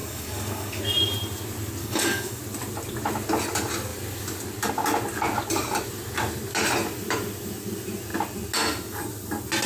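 A slotted steel spoon clinks and knocks against a kadhai and a steel plate as fried bread pakoras are lifted out of the oil. The knocks come singly, about a second or so apart, over a steady low hum.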